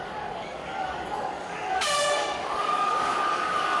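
Air horn sounding a loud, sudden blast about halfway through, held as a steady tone to the end, signalling the start of the round, over crowd chatter.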